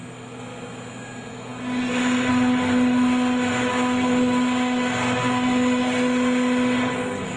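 SH-3636 CNC router spindle running with a steady whine while its V-shaped engraving bit cuts a groove into a wooden board. The cutting noise grows louder about two seconds in and eases again at about seven seconds.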